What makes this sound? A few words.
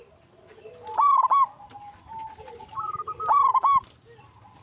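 zebra dove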